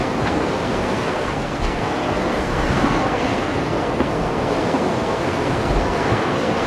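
Steady wash of wind and open-sea waves, an even rushing noise with no distinct events.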